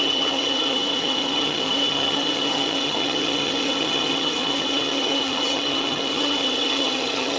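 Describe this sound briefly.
Snap-On 1650 PSI electric pressure washer running steadily, its motor and pump giving a constant high whine over the hiss of the water jet spraying onto wooden fence boards.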